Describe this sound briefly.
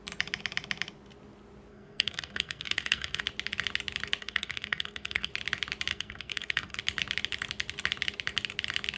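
Typing on a Monokei x TGR Tomo mechanical keyboard with hand-lubed Geon (Tecsee) Clear long-pole switches in an aluminum plate, with no foams. The sound is rather high pitched and is picked up close by a condenser mic. A few separate key presses come first.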